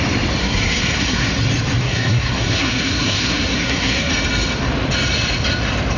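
Diesel-hauled passenger train passing: a steady rumble of wheels on the rails and a low engine hum as the locomotive at the end of the train goes by, with a faint high wheel squeal about half a second in.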